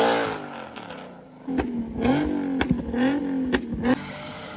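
A car engine revs high and falls away. After a short lull, an engine is held at high revs while its exhaust backfires with several sharp bangs, shooting flames out of the tailpipe.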